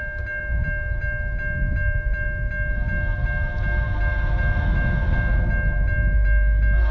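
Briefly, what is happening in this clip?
Railway level-crossing bell ringing steadily while an approaching train sounds its horn: two faint blasts.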